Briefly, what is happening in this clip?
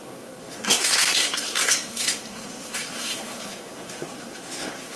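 Rustling and shuffling of a person on the move.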